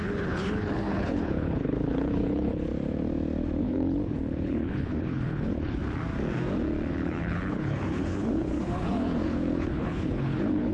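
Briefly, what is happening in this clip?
Husqvarna FC 450 four-stroke single-cylinder motocross engine being ridden hard, its revs rising and falling over and over with the throttle and gear changes.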